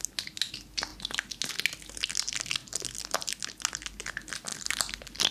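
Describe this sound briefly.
Soap-lathered hands rubbing and squishing together close to a binaural microphone: a dense, continuous wet crackle.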